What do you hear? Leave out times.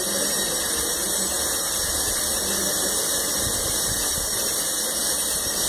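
Steady hiss that does not change, with a few soft low knocks here and there.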